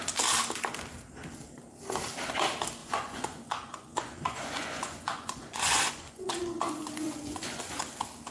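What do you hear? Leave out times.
H'mông chicken pecking feed from a plastic cup, its beak tapping the plastic in quick, irregular clicks. Between the clicks come a few short, soft calls from the hen, each falling in pitch.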